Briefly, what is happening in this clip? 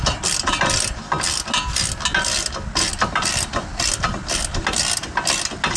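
Hand ratchet wrench clicking while a rear brake caliper bracket bolt is backed out.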